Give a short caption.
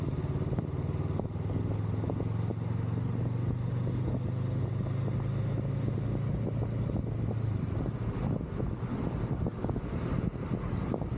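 Honda Rebel 500's parallel-twin engine running while riding through city traffic, its pitch rising and falling with changes of speed, over wind and road noise.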